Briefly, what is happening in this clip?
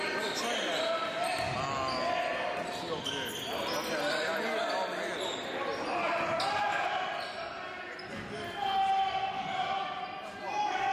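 Live sound of a basketball game in a gym: the ball bouncing on the hardwood court, with squeaks and the voices of players and crowd in a large hall.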